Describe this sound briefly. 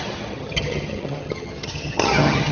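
Badminton hall ambience: distant voices murmuring, with scattered sharp hits and short shoe squeaks from play on neighbouring courts, echoing in the large hall.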